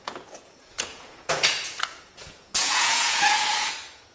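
A few light knocks, then a sudden loud hiss about two and a half seconds in that holds for about a second and fades away.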